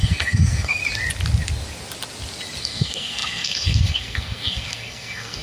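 Small songbirds chirping and calling in woodland, with a longer trill around the middle. Irregular low rumbling bumps on the microphone are the loudest sound, strongest at the start and again about four seconds in.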